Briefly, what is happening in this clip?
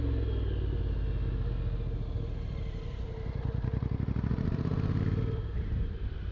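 Honda NC750X's parallel-twin engine on the move.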